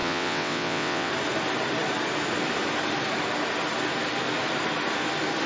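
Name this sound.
blower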